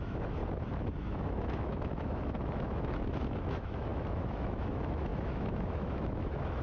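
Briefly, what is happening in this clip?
Snowmobile riding along a trail at speed: a steady rush of wind buffeting the microphone, with the sled's running noise beneath it.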